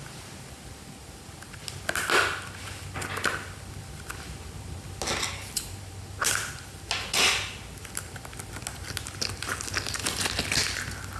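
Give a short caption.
Hands pressing and pulling sticky slime and a squishy toy in a glass dish.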